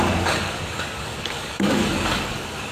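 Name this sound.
knocks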